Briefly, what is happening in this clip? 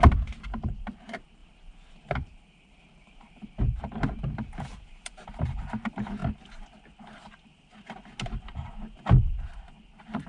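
Hard plastic dashboard trim of a Toyota LandCruiser 70 series being handled and refitted around the centre console: irregular knocks, taps and rustling.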